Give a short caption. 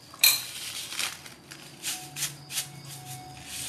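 A metal spoon clinking and tapping against a glass bowl and a seasoning sachet while powdered seasoning is spooned in: a series of separate light clinks.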